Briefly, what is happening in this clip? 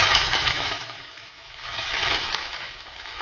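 Diced vegetables and paneer sizzling in oil in a nonstick frying pan, with red chilli sauce just poured onto them.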